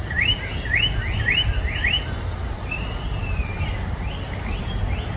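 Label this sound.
bird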